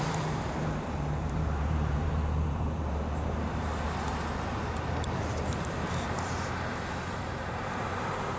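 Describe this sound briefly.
Steady vehicle engine and road noise.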